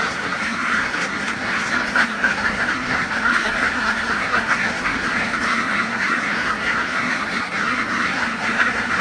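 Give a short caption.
A large flock of domestic ducks quacking in a dense, unbroken chorus at a steady level.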